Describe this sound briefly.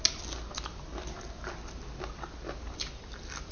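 A person chewing raw leafy greens: faint, irregular crunches and mouth clicks.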